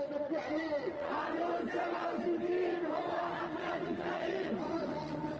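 A crowd of demonstrators shouting together, many raised voices overlapping.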